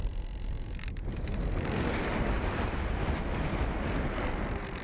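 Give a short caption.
Wind rushing over the microphone of a camera carried aboard a Diamond 1800 aircraft in flight: a loud, steady rush that eases briefly a few times as the aircraft manoeuvres.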